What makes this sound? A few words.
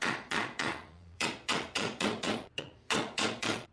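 hammer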